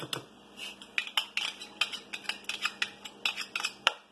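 A spoon tapping and scraping against a plastic mixing bowl as ingredients are spooned into raw chicken for a marinade. It is an irregular run of light clicks and clinks, several a second, with a sharper tap near the end.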